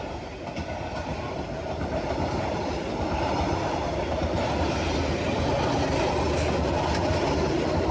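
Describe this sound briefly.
Passenger train coaches rolling past close by, the wheels rumbling and clattering on the rails.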